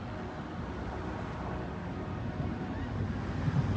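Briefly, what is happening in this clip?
Steady rush of many motorboat engines and wakes.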